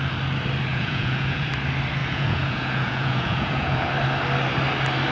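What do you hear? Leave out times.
Twin turboprop engines and propellers of an American Eagle ATR airliner running as it rolls along the runway.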